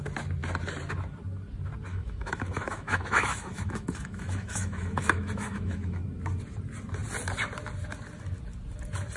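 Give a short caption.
Handling noise from plastic power bank casings and cardboard boxes being moved and rubbed together by hand: scattered clicks, taps and scratches over a steady low hum.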